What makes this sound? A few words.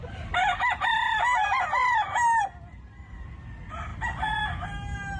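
rooster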